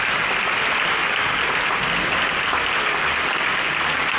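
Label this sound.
audience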